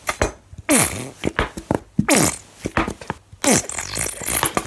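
Plastic squeeze bottle of white school glue squeezed upside down, spluttering and squelching as air and glue spurt out, with sharp clicks from the plastic; a few of the squelches slide down in pitch. The bottle is running low, giving only just enough glue.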